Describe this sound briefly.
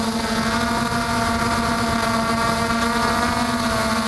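MJX Bugs 3 quadcopter's four brushless motors spinning up from rest.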